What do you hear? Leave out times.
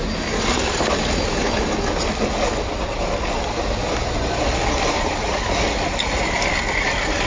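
1/10-scale electric RC crawler trucks driving over mud, their motors and gearboxes whining, with a few sharp clicks.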